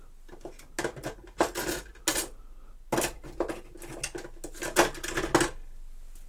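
Clattering and rustling handling noise from a person reaching across a workbench close to the microphone, in quick irregular bursts from about half a second in until about five and a half seconds in, with a short pause halfway through.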